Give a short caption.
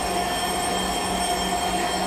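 Dhaka Metro Rail electric train running at speed, heard from inside the carriage: a steady low rumble of the wheels on the rail with a constant high whine over it.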